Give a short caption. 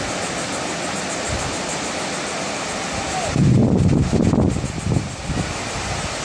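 Ocean surf on a sandy beach as a steady wash of noise.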